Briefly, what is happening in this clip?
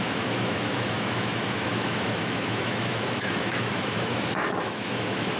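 Noisy kitchen exhaust fan running with a steady whoosh. A few sharp clicks and knocks of kitchenware cut through it.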